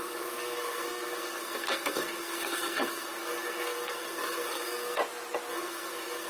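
Plastic toy submarine being handled on a tabletop: a few sharp clicks and knocks, the loudest about one and a half seconds in and another strong one about four and a half seconds in, over a faint steady hum.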